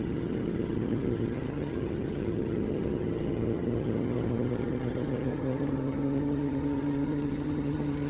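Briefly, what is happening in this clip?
Kawasaki Z900's inline-four engine running at a steady highway cruise.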